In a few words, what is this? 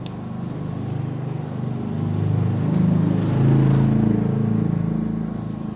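vehicle engine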